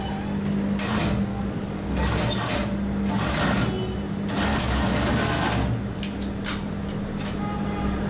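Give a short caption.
Industrial four-thread overlock machine stitching in about nine short stop-start runs.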